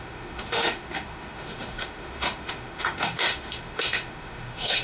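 Metal parts of a hand-crank Weston tomato strainer clicking and clinking as the berry-screen housing is fitted and turned into place on the body: a string of irregular sharp clicks, the sharpest about three and a half seconds in.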